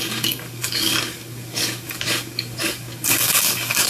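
Crinkling and rustling of a foil snack bag of pork rinds being handled, with a louder run of crackles near the end as a hand reaches into the bag.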